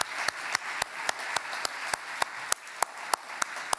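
Audience applause, with one person's steady claps close to the microphone, about four a second.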